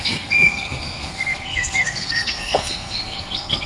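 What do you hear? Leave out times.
Many small birds chirping and twittering at once in a busy, overlapping chorus, with a few short sharp knocks scattered through it.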